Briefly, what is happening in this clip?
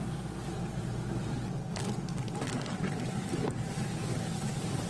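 Gelato machine's motor running steadily, a low hum with a thin whine, as it churns gelato in its steel bowl with chocolate sauce being mixed through.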